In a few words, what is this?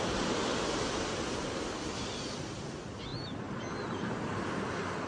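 ocean waves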